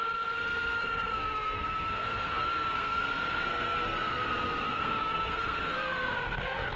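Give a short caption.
Brushed motors of a Tiny Whoop quadcopter whining at a steady pitch.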